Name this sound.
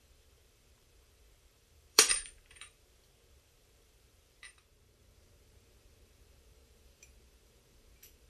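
mallet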